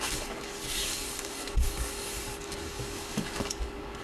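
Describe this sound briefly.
Cardboard box being opened and handled on a table.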